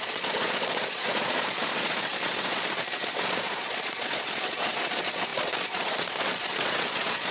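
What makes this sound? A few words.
bandsaw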